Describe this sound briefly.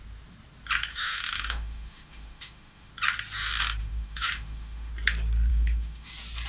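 Hot glue gun being worked in short squeezes of the trigger, a scratchy mechanical noise each time, about half a dozen times.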